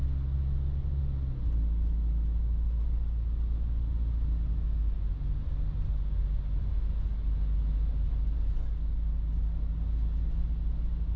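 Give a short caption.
2.0-litre Ford diesel engine of a camper van heard from inside the cab while driving, running steadily under way with tyre and road noise. The engine's pitch shifts a couple of times.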